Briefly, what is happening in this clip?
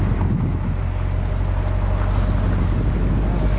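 Wind buffeting a handheld camera's microphone: a loud, steady low rumble under a rushing noise.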